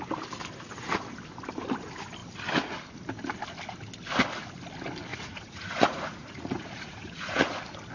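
Shallow muddy water sloshing and splashing in even strokes about every second and a half, as people wade and reach by hand into a drained puddle for fish.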